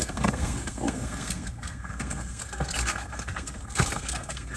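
Scattered rustling and light knocks as someone twists round in a car seat and reaches into the back seat, over a steady low hum.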